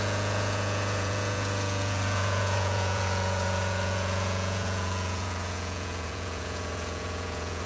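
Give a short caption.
Four-cylinder truck diesel engine with an inline injection pump running steadily at idle. It is the engine that has been revving up on its own and cannot be shut off.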